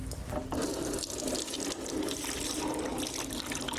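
Old engine oil pouring in thin streams out of a GMC 302 inline-six block and splashing and trickling into a drain pan, while the block is rolled over on its engine stand with scattered clicks and knocks.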